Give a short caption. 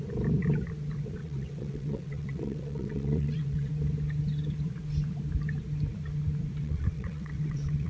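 A low, steady hum runs throughout, with small drips and light splashes of water against it, from paddling a small boat on calm lake water.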